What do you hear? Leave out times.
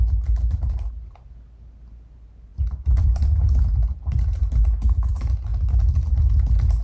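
Typing on a computer keyboard: rapid keystrokes in three runs.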